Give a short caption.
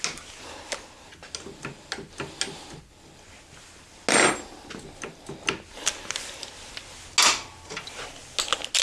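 Hand tools and metal parts being handled at a scooter's brake lever: scattered light clicks and knocks, with four louder sharp knocks spread through.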